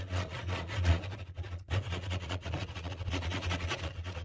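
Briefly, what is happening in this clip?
Hand saw cutting a spline kerf across the mitered corner of a laminated 2x6 rocker clamped in a vise: continuous back-and-forth sawing strokes with a few short pauses.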